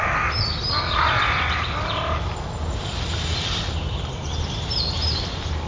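Woodland ambience: a few short, high bird chirps over a steady low background rumble.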